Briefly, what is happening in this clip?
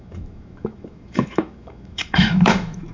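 Close-miked chewing and mouth sounds of someone eating chili cheese fries, with a drink from a plastic water bottle, made up of scattered small clicks and smacks.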